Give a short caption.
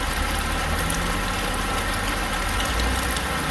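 Steady rain falling outdoors.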